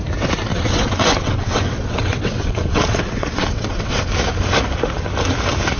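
Plastic postal mailer bag crinkling and crackling as it is cut open with a knife and handled, with one sharper snap about a second in.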